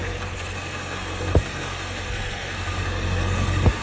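Turn-signal flasher relay clicking at a normal, unhurried rate, a few sharp clicks about two seconds apart: the new LED flasher relay means the signals no longer hyper-flash. A steady low engine hum runs underneath.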